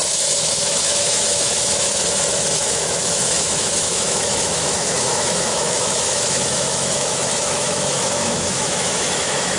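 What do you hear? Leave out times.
Bobcat tracked skid steer's diesel engine running steadily under load while its hydraulic brush-cutter attachment mows down tall grass and weeds.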